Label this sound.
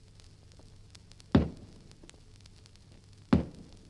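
cannon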